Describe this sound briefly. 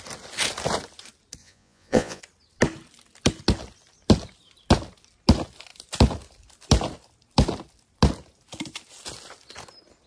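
Repeated sharp chopping knocks of a hand tool driven into thick cork bark on a dead cork oak branch to split it away, with light scraping and crunching between blows.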